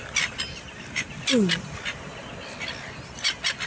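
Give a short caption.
Scattered bird calls in the early-morning quiet.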